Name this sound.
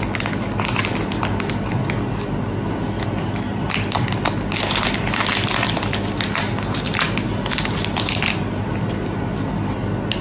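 plastic bag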